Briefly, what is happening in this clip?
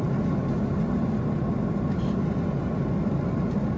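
Steady low drone of a jet airliner cabin at cruise: engine and airflow noise heard from inside the cabin.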